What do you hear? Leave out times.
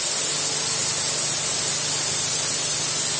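Steady loud hiss of a compressed-air blast on a CNC milling machine, blowing through the nozzles onto the cutter as it mills a steel vise jaw.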